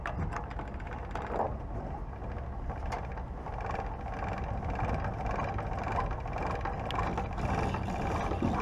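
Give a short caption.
Hand-cranked boat trailer winch being wound in, its gears and ratchet pawl clicking, with scattered sharp metal clanks.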